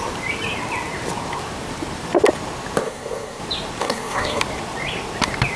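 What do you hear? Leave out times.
Forest birds calling throughout, short chirps and whistles with scattered sharp clicks.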